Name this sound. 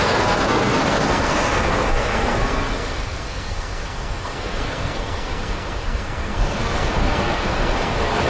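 ocean waves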